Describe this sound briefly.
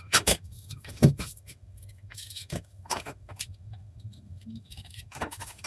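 A snap-off utility knife scraping and nicking at a circuit board to cut through a copper trace.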